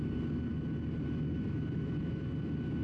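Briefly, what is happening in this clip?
Cabin noise of a Boeing 737-900 in its climb after takeoff: the CFM56-7B turbofan engines running steadily at climb power, a loud low rumble with a steady hum and thin whining tones above it.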